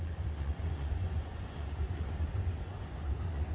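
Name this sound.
locomotive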